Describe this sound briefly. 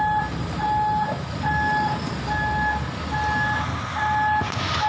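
MAN TGS truck's diesel engine running, heard from inside the cab.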